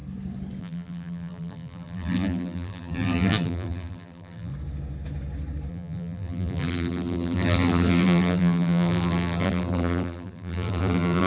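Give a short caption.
Jeep Grand Cherokee V8 engine revving hard while the SUV struggles up a deep mud rut, the revs rising and falling again and again.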